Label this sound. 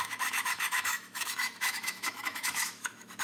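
window scraper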